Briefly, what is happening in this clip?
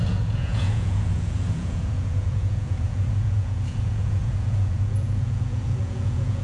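Side-by-side UTV's engine running steadily while driving, a continuous low drone.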